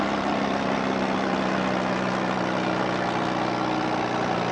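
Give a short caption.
Farm stock pulling tractor's engine running under heavy load as it drags a weight-transfer sled, a steady drone.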